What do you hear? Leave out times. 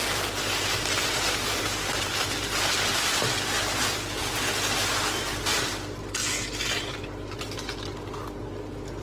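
Thin plastic grocery bag rustling and crinkling as a bunch of dead roses is stuffed into it, with a few light knocks.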